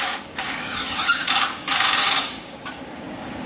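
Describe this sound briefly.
Ratchet wrench working fasteners in repeated bursts of ratcheting, in four spells separated by short pauses.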